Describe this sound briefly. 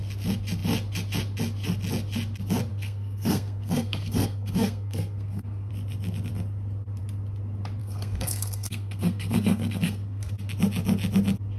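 Pencil scratching on canvas as an outline is sketched, in quick runs of short strokes with brief pauses between them. A steady low hum sits beneath.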